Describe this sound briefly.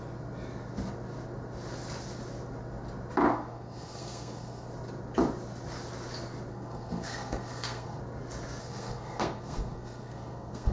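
Scattered knocks and thumps on a hardwood floor from barefoot hopping and a crutch-and-broom rig.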